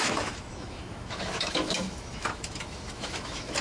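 Wires and plastic cable connectors being pulled and handled inside a computer tower's sheet-metal case: a burst of clattering clicks just after the start, then scattered single clicks and rustles.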